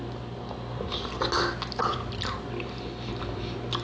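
A man eating pasta with a fork: biting and chewing sounds, with a sharp click about two seconds in and a smaller one near the end, over a steady low hum.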